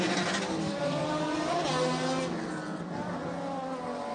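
Several autocross race cars' engines revving hard on a dirt track, their pitch rising and falling as they accelerate and back off through the corners.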